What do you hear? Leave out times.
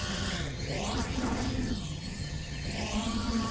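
Multirotor drones' electric motors and propellers buzzing in flight, the pitch rising and falling with throttle changes.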